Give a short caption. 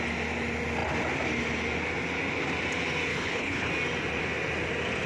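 JCB 205 tracked excavator's diesel engine and hydraulics running steadily as it digs into loose soil, with a steady hum.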